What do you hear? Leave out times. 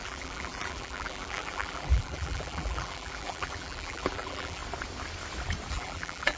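Hot oil bubbling and sizzling steadily around a whole chicken deep-frying in a large wok.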